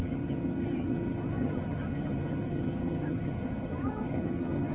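Boeing 737-800's CFM56-7B turbofan engines running at takeoff thrust, heard from inside the cabin as a loud, steady drone with many held tones.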